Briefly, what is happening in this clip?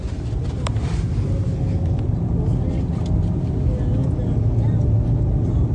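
A car driving along a street, heard from inside the cabin: a steady low rumble of engine and road noise.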